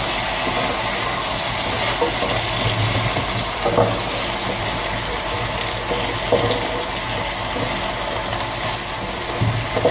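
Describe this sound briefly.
Apple slices sizzling steadily in caramelized sugar and butter in a frying pan as they are added and stirred with a spatula, with a few light knocks in the pan.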